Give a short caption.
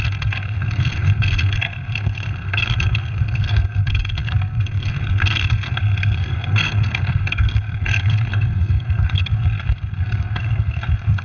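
Wind rushing over the microphone of a handlebar-mounted camera on a moving road bicycle, a loud, steady low rumble, with tyre noise on asphalt and frequent small knocks and rattles from bumps in the road.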